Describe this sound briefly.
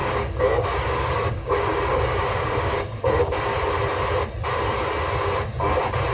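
UHF Satcom satellite signal on 257.150 MHz received in narrow FM on a Realistic PRO-2042 scanner.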